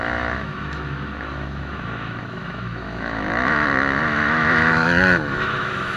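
Yamaha enduro motorcycle engine under throttle on a dirt trail, its revs rising and falling; from about three seconds in the revs climb for some two seconds, then drop sharply as the throttle is shut near the end.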